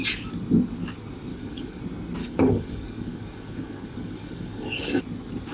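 Metal spoons clinking and scraping against bowls during a meal, in scattered light clicks, with one much louder knock a little over two seconds in.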